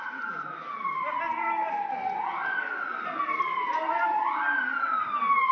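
Vehicle siren sounding a repeating cycle: each cycle jumps up quickly in pitch and then slides slowly down, about every two seconds, three times, growing a little louder near the end.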